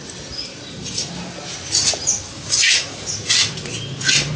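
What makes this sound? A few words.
ambience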